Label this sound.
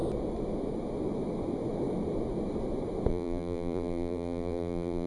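waterfall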